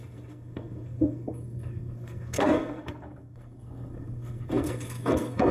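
Steel side panel and guide rail of a storage lift knocking against the metal basket and its cam followers as it is lowered into place: one loud clunk about two seconds in, then a run of lighter knocks near the end.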